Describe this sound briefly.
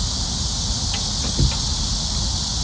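Steady insect chorus, high and even, over a low rumble of wind on the microphone.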